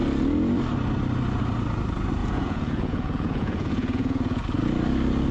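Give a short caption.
Husqvarna FE350 four-stroke single-cylinder dirt bike being ridden, its engine revving up and falling back repeatedly as the throttle opens and closes.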